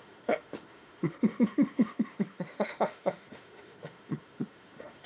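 A man laughing: a few short breathy sounds, then a quick run of rapid "ha-ha" pulses a second in that trails off into smaller ones.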